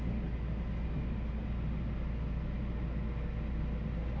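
Electric local train running steadily, heard from aboard: a constant low rumble of wheels on rail with a faint steady motor whine.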